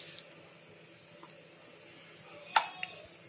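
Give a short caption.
A few sharp clinks and knocks of a glass bowl and utensil against a nonstick frying pan as pieces of marinated chicken are put into the oil.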